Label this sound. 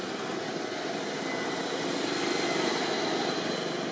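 vehicle engine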